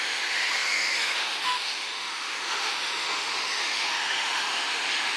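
Radio-controlled off-road race cars running on a dirt track: a steady high hiss with thin whines that rise and fall as the cars accelerate and brake.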